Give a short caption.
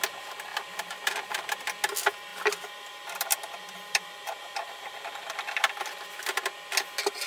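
Irregular clicks, knocks and scrapes of a portable CRT TV's plastic rear cabinet being handled and fitted back onto the set.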